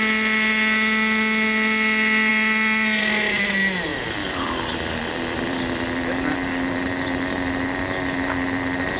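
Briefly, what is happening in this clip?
Raptor 30 RC helicopter's nitro glow engine and rotor running at a steady high pitch while it hovers low.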